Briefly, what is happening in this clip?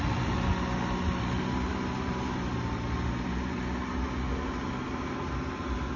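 Mahindra Arjun 605 tractor's diesel engine running steadily under load as it pulls a 17-tine cultivator through the field.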